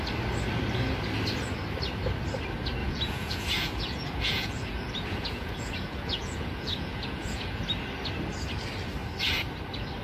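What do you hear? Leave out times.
Wild drongo calling from a tree.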